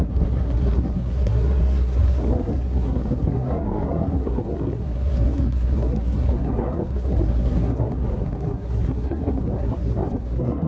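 Zenith CH200 light aircraft's propeller engine running steadily at low taxi power, a deep drone with wind buffeting the wing-mounted camera's microphone.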